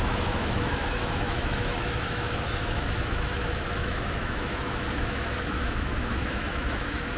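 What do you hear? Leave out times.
Road traffic on a multi-lane highway.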